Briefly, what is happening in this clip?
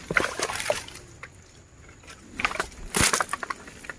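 Irregular rustling and sloshing: someone moving through wet undergrowth, mud and shallow stream water, with scattered small clicks and snaps.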